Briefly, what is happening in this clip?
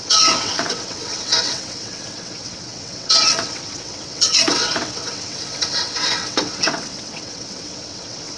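Cassava dough pieces frying in hot oil in a wok.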